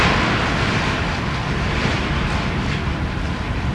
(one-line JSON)
{"title": "Berlin Bürknerstr., backyard window - night, wind in tarp", "date": "2015-02-16 01:05:00", "description": "night in the backyard, wind, sound of a rattling tarp\n(Sony PCM D50, Primo EM172)", "latitude": "52.49", "longitude": "13.42", "altitude": "45", "timezone": "Europe/Berlin"}